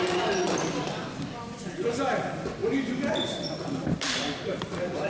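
A basketball bouncing on a gym's hardwood floor a few times, once near the start and twice near the end, under people talking in the gym.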